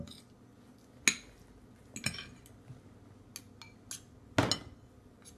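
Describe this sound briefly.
A baby handling a spoon and bowl on a high-chair tray.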